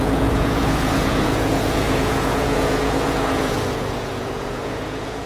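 A machine running steadily, with a constant hum over a rushing noise, dying away near the end.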